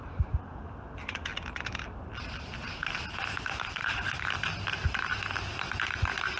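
Aerosol can of copper head-gasket sealant spraying onto head gaskets: a brief run of fine clicks, then a steady hiss full of crackle, with a few dull knocks.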